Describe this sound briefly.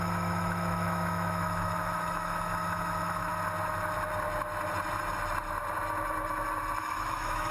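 Yamaha R1's inline-four engine running at a steady cruise on the road.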